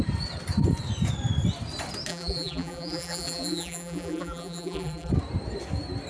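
Domestic pigeons at a rooftop loft: wings flapping in a few short bursts, soft cooing, and thin high chirping calls that glide up and down.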